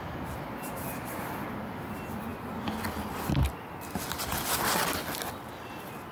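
Rocks being handled and set down on a cloth-covered table: a single thump about three and a half seconds in, then a second or so of small stone clicks and rustling. Before that there is only a faint steady background hiss.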